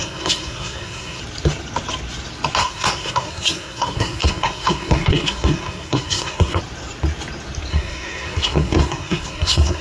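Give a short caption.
Irregular light clicks and taps of a folding hex key set and small metal parts as the stock hardware is taken off the rear of a Valken M17 paintball marker.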